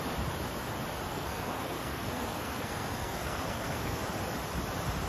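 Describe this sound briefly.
River rapids rushing over rocks: a steady, even noise of fast whitewater.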